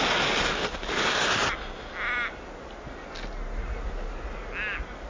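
Fresh snow scooped up and crunched by hand for about two seconds, then a crow cawing three times, spaced out.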